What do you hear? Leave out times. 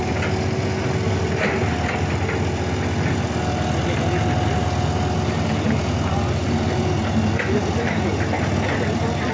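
Heavy diesel engine of a road roller running steadily, with a low, even hum that does not change.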